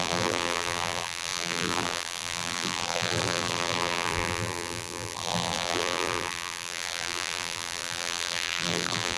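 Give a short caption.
Sea waves breaking and washing in.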